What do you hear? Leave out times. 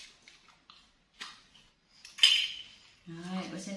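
Tableware clinking in a few sharp knocks.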